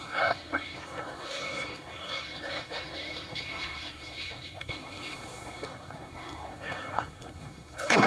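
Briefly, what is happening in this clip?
Chickens clucking faintly in the background, in short scattered calls.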